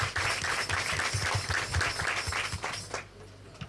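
A group of people applauding, a dense patter of hand claps that dies away about three seconds in.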